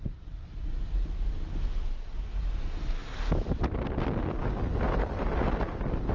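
Wind buffeting the microphone of a camera held out of a moving car's window, a deep rumble with a rushing hiss. About three and a half seconds in it grows louder and gustier.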